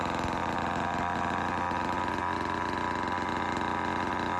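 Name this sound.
chainsaw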